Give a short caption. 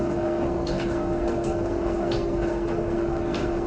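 Steady hum at a fixed pitch from an appliance or machine in the room, with faint, scattered small clicks throughout.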